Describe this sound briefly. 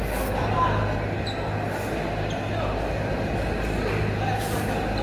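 Indistinct voices of people talking in a gym, over a steady low hum.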